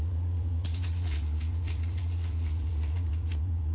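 A few faint, light clicks and taps of a plate and food being handled on a wooden tray, over a steady low hum.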